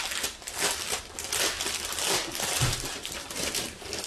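Crinkling and rustling of plastic film and paper being handled: a dense, irregular run of crackles.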